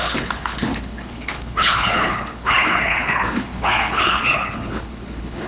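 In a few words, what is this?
snack wrapper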